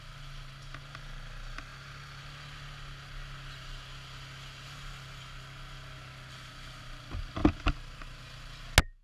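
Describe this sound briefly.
ATV engine running steadily at trail speed on a rough dirt track.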